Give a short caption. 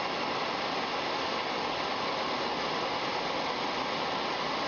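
Homemade turbojet built from a small turbocharger, running steadily with a loud, even rushing noise.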